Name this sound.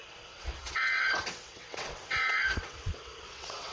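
weather radio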